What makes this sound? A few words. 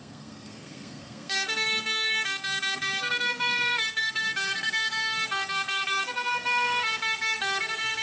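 bus horn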